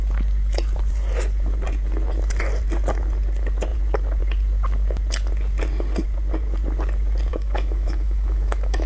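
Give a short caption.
A person biting into and chewing soft, cream-filled mochi balls: many small wet clicks and smacks of the mouth at irregular intervals, over a steady low hum.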